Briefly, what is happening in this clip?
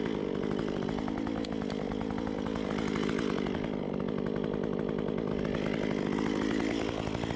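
Stihl 193 two-stroke chainsaw blipped up and down several times.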